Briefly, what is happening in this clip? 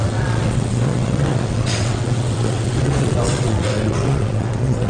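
Steady low hum of a teaching kitchen, with faint background voices and a few light knocks of dishes on the counter.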